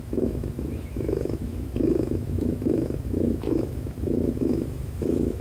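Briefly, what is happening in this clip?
Mother cat purring softly and steadily while nursing her week-old kittens, in an even rhythmic pulse.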